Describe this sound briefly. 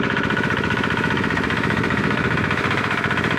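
Single-cylinder diesel engine of a two-wheel power tiller running with a steady rapid knocking chug as it pulls a trailer loaded with rice sacks.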